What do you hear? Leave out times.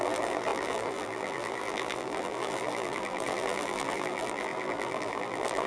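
Car driving on a snow-covered road, heard from inside the cabin: the engine running steadily under tyre noise on packed snow, with a dense, fast clicking rattle throughout.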